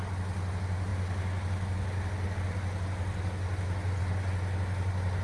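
A vehicle engine idling with a steady low hum.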